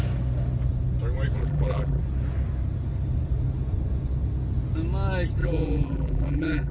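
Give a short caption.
Steady low drone of a car's engine and tyres heard from inside the cabin while driving.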